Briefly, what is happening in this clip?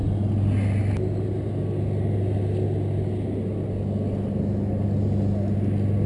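A steady low mechanical hum, like an engine running at constant speed.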